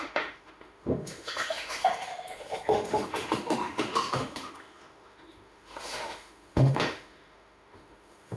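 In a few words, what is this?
pouring water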